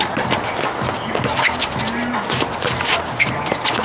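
Players' sneakers scuffing and squeaking on a hard basketball court as they run, with a basketball bouncing as it is dribbled: a string of sharp knocks and a few short squeaks.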